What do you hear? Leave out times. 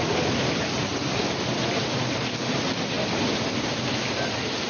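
Heavy rain pouring steadily in an even, unbroken hiss.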